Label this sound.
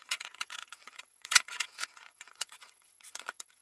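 cordless drill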